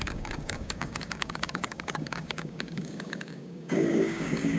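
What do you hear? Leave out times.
Sped-up sound of aerosol spray painting: a fast run of clicks and hiss from the spray can.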